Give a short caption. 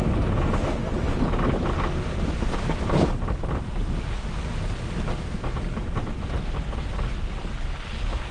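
Suzuki Jimny engine driving off-road over a steady rumble, with wind buffeting the microphone.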